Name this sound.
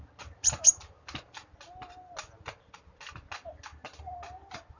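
sunbird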